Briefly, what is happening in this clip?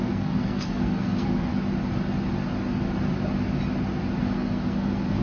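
Steady low machine hum of a running kitchen motor, with two faint clicks early on.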